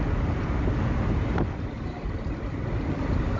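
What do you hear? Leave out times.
Steady low rumble of a car driving along a road, heard from inside the car, with wind buffeting the microphone.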